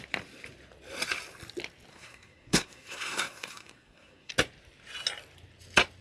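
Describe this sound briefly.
A long steel digging bar striking and scraping into stony gravel.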